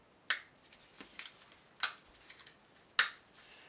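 Small plastic model parts clicking as a moulded chassis section of an OO gauge bogie bolster wagon is pressed and snapped back into the frame. Several sharp clicks, the loudest about three seconds in.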